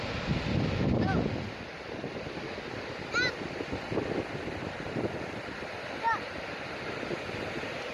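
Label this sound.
surf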